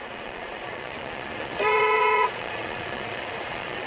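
A car horn sounds once, a steady single blast of about two-thirds of a second near the middle, heard from inside the car's cabin over a steady low road and cabin hum.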